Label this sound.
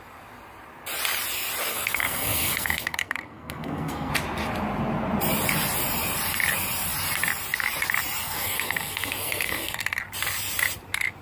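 spray can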